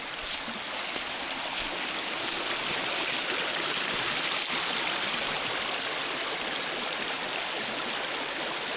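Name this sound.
stream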